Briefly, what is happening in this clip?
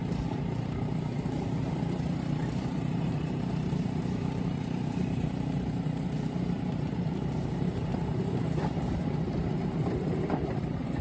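Engine of a 10¼-inch gauge miniature railway locomotive running steadily while the train travels along the track.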